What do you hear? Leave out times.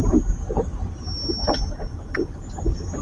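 Wind buffeting the microphone as a steady low rumble on a small boat, with scattered irregular knocks and clunks.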